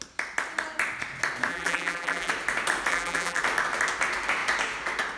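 Audience applauding: a few separate claps at first, quickly building into full steady applause that thins out near the end.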